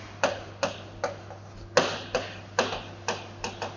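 Marker pen writing on a whiteboard: a faint string of short, irregular taps and strokes, about two to three a second.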